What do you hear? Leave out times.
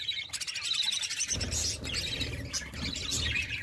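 A flock of budgerigars chattering and chirping without pause, many birds calling over one another, with a few low thuds now and then.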